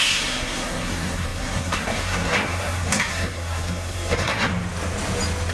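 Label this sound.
heavy machinery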